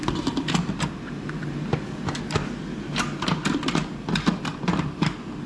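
Plastic lid of an electric pressure cooker clicking and clattering against the pot in many quick, irregular knocks as it is fitted and twisted to lock it on.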